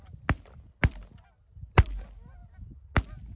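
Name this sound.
shotgun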